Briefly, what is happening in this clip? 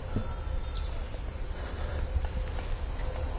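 Outdoor ambience with a steady high insect buzz, over a low rumble on the microphone and a few faint clicks and rustles.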